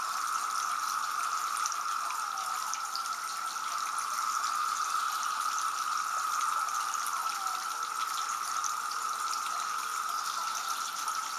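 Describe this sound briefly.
Two-tier garden fountain running, with water spilling from the upper bowl and splashing steadily into the basin below.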